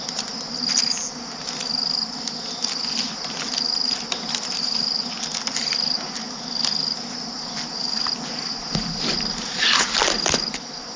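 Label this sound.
insect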